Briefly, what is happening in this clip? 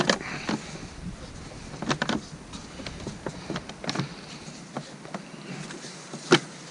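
Rubber air intake tube being worked loose by hand from a Ford 7.3L Super Duty's plastic air box: irregular clicks, knocks and rubbing of rubber and plastic.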